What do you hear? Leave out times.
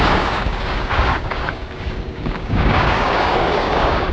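Wind buffeting the microphone of a camera carried by a downhill skier, a heavy rumble throughout. Over it.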